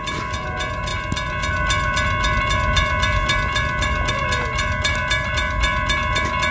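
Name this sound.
crossing bell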